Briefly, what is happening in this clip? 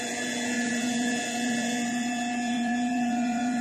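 Automatic wheelie-bin washing machine running with a steady, even hum from its motor drive as it lifts and tips a wheelie bin upside down.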